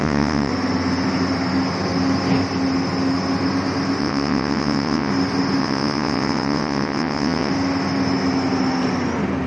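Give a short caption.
Diesel engine of a log truck hauling a full load of timber through mud.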